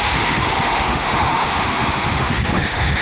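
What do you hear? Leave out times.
Small ocean waves breaking and washing up a sandy beach in a steady rush, with wind buffeting the microphone.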